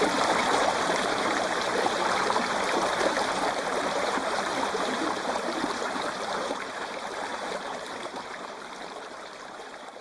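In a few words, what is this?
stream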